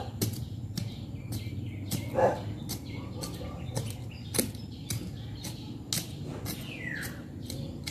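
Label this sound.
hoe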